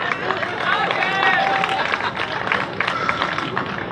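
Small outdoor crowd reacting: scattered hand claps and voices calling out.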